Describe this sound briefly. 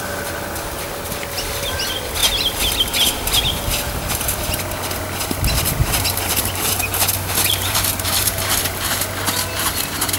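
Hoofbeats of a horse on a sand arena as it circles on a long line.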